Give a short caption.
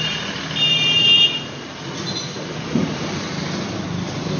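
Heavy steel paper plate machine being pushed and dragged across a truck's metal cargo bed: scraping and a short metallic squeal, with several knocks, over a steady low rumble.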